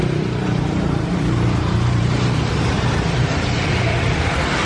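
Steady street traffic noise with a low engine rumble.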